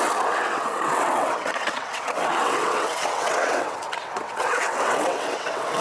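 Skateboard wheels rolling over a concrete skatepark bowl with a steady rumble, loudest as the board passes right by at the start. Sharp clacks of the board and trucks hitting the concrete and coping come a few times, the strongest near the end.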